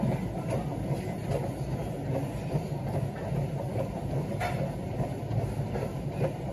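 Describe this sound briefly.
Treadmill motor and belt running steadily under walking footsteps, giving a continuous low rumble with a pulsing beat.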